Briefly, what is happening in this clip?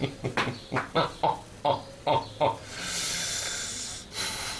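A man's voice in a quick run of short bursts.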